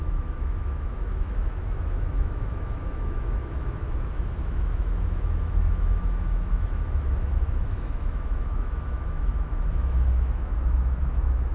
small pond, Shoseien garden, Kyoto - rain